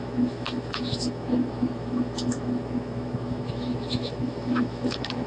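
USB cable being handled and plugged into a smartphone: three sharp clicks in the first second, then faint light ticks and taps.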